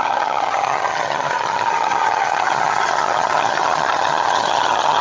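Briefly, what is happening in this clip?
Heljan Class 27 model locomotive's DCC sound decoder, through a 27mm bass-enhanced speaker, sounding its two-tone horn.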